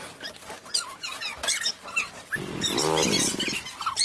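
An animal's cry: one drawn-out call, rising then falling in pitch, about three seconds in, with scattered light clicks and knocks around it.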